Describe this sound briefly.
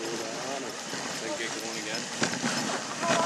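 A dog sled running over a packed snow trail: a steady hiss with scattered knocks and rattles from the sled, and indistinct voices talking over it.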